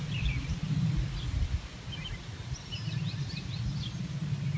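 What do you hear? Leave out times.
Low, uneven rumble of wind on the microphone, with brief bird chirps scattered throughout.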